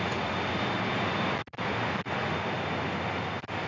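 Train noise at a station platform, a loud steady rush heard as the train doors open and the platform is stepped onto, broken by a few brief gaps.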